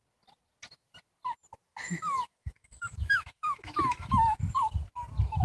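A dog whining and whimpering in a run of short, high, falling cries, about two to three a second, starting about a second in. It is frustrated at a fence gap it can no longer squeeze through. Low rumbling thumps run under the cries, loudest about five seconds in.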